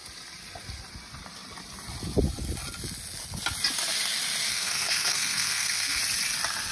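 Fish sizzling as it fries in hot oil. A few knocks come before the steady hiss, which grows louder about halfway through and then holds.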